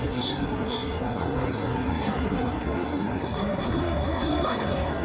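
An insect chirping steadily, short high chirps about twice a second, over a steady low background din.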